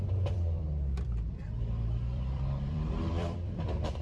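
Modified Volkswagen Polo engine with its dual aftermarket exhaust, heard from inside the cabin, revving with the note climbing over a couple of seconds. A few sharp pops break in near the start and near the end.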